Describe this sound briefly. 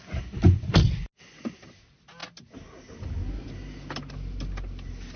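A few knocks and rustles.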